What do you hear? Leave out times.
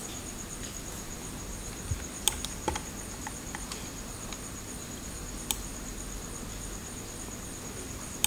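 Scattered, irregular clicks of a computer keyboard and mouse being pressed, sometimes a few in quick succession, over a faint steady high-pitched whine.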